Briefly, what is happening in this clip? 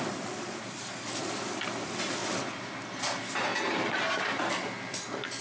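Live abalone being shucked: shells knocking and clinking against each other and a cutting board, and a thin metal blade scraping along the shell, in irregular knocks and scrapes.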